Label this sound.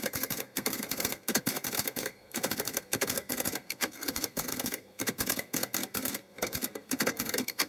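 typewriter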